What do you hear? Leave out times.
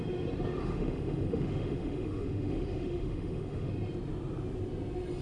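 Intermodal freight train's container cars rolling past, a steady rumble of steel wheels on rail, heard from inside a car.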